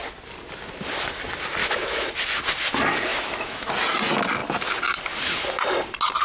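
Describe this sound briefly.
Irregular rustling of a padded jacket with clinks and scrapes of aluminium mess tins and utensils being handled, a few sharp clicks among them.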